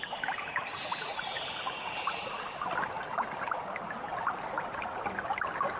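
Water trickling and dripping at a riverbank, with many small scattered plinks, over a steady high-pitched drone of insects.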